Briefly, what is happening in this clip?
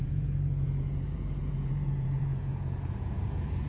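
Cammed LS4 5.3-litre V8 of a Chevrolet Impala SS idling with a steady, deep, choppy rumble.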